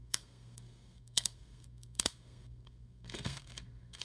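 A stack of 1990 Topps football cards, cardboard with a stick of bubble gum on top, handled between the fingers: three short sharp clicks about a second apart, then a soft rustle near the end.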